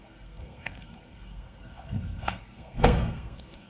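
Computer keyboard keys being typed, a few scattered clicks with pauses between them and one louder knock about two and a half seconds in.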